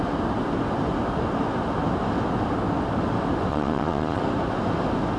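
Steady road and wind noise heard from inside a vehicle cruising at about 69 mph on the highway, with no rises or breaks.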